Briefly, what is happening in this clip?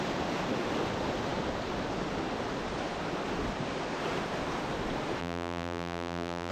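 Whitewater river rushing steadily.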